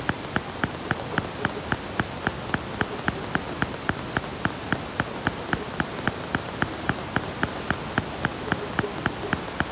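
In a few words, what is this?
ticking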